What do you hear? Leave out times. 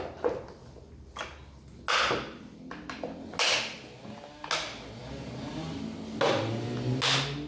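A chainsaw and its covers being handled on a wooden workbench: a string of plastic and metal clicks and knocks.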